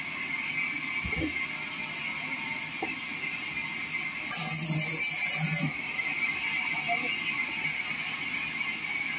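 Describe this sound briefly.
Vertical bandsaw mill running with a steady high whine and hiss as a wooden slab is fed through the blade.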